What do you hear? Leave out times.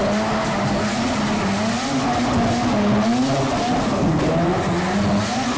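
Mazda RX-7 FD's turbocharged 13B-REW twin-rotor rotary engine, full-bridgeported and running through a 4-inch exhaust, held at high revs with its pitch rising and falling as the throttle is worked. Its rear tyres squeal and skid as the car spins doughnuts.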